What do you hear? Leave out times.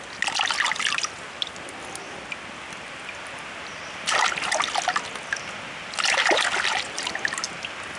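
Hands splashing and rinsing seafood in shallow stream water, in four short bursts, over the steady trickle of the stream.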